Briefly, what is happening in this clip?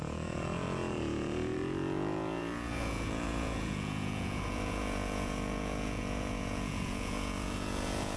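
Dirt bike engine being ridden hard, its pitch rising and falling over and over as the throttle is opened and closed and the gears change.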